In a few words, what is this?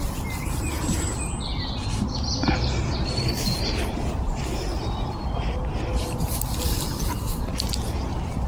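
bird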